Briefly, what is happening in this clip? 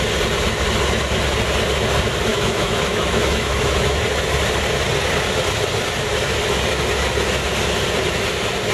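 Diesel locomotive running steadily as it moves off the turntable into the roundhouse stall.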